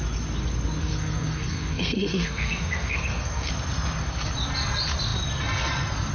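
Steady high-pitched insect chorus, like crickets shrilling, over a low outdoor rumble, with a short vocal sound about two seconds in.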